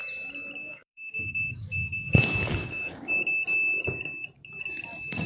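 Satellite finder meter's buzzer giving a steady high-pitched beep, chopped several times a second, as the meter registers the dish's satellite signal. It drops out briefly twice, and there is a short rustle about two and a half seconds in.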